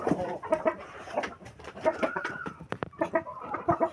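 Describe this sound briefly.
Pama chickens in a pen: hens clucking continually.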